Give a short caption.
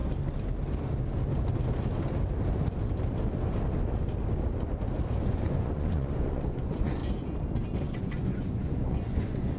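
Mine-train roller coaster car running fast along its steel track: a steady loud rumble and rattle of the train on the rails.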